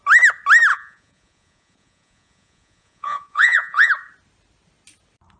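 Male cockatiel singing: two identical whistled phrases about three seconds apart. Each phrase is a short low note followed by two quick whistles that rise and fall.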